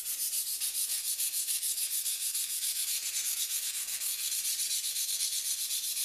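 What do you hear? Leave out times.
Green abrasive pad scrubbed hard back and forth on the steel of a knife blade.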